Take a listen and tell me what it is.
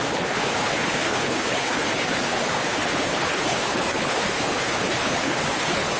Larrun Riviere close distance
Rivière près de La Rhune, pays basque.
Distance moyenne.
River next to Larun, basque country. Med. distance
Sound Devices 633/Schoeps MSTC64 ORTF